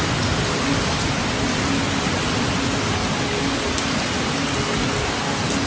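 Torrential rain pouring down steadily in a dense, even hiss.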